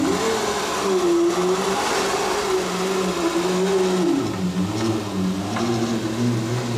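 CNC router gantry pushed by hand along the table, its drive back-driven with a low whirring hum that wavers in pitch as the pushing speed changes.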